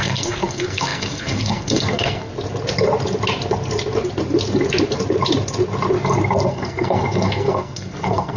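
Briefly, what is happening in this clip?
A kitchen tap runs into the sink, the stream splashing unevenly as a hand is held under it to feel whether the water has turned lukewarm yet.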